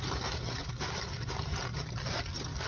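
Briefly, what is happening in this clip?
Aluminium foil crinkling and crackling in a dense, irregular run of small crackles as it is folded and crimped tight to seal a foil packet.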